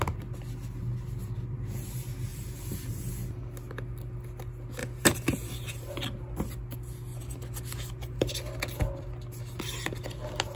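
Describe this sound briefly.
Hands handling and opening a cardboard phone box and sliding out its paper and card inserts: scattered soft taps, scrapes and rustles.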